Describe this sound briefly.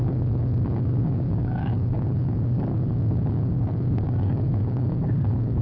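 Several Japanese taiko barrel drums (nagado-daiko) struck together with bachi sticks in a dense, continuous pounding rhythm, very loud throughout.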